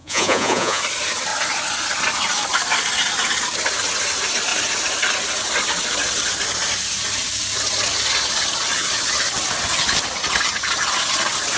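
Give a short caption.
CNC plasma cutter torch cutting 16-gauge hot-rolled sheet steel with a 45 amp tip, a loud steady hiss of arc and air.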